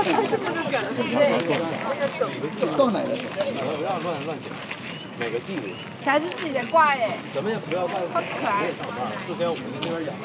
Frederiksberg, Denmark - The Suttetræ dummy tree
This is a tree called Suttetræ. It's very common in the Danish culture. This is a special place where 3 year olds give up their dummies on graduating to kindergarten from babyhood at the day nursery. A lot of dummies are hanging on the branches. When we were near the tree, a group of Asian tourists came, having a very quick look, and went to the next spot.